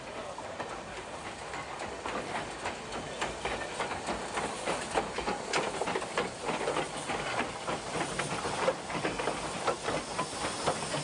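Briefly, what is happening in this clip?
Two industrial saddle-tank steam locomotives, one a Peckett, working a short goods train past at close range. They give rapid exhaust beats and steam hiss, with wheels clicking over the rail joints.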